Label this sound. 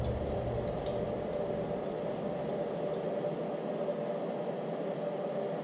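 workshop hum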